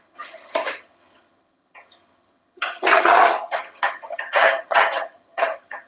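Hollow PVC pipe pieces and tee fittings knocking and scraping against each other as they are pushed together, in a handful of short, irregular clatters.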